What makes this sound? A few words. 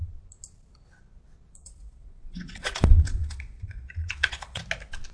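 keyboard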